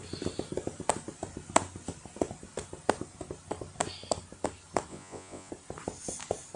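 A fast, irregular run of faint clicks, several a second, some sharper than others.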